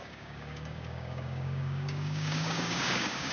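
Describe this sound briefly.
Toyota 4Runner driving through mud and slush: the engine runs under load while mud spatters against the truck's side, making many sharp clicks.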